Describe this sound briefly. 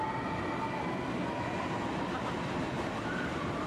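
Roller coaster train running fast on its track, heard from on board: a loud, steady rumble and rattle, with faint drawn-out squealing tones over it.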